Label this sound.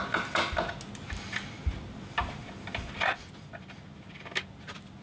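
chisel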